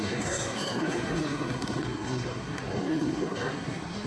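Indistinct background voices and general hubbub of a busy shop floor, with no clear words.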